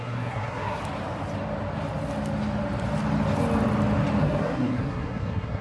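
A motor vehicle passing by, its engine and tyre noise swelling to a peak about three and a half seconds in and then fading.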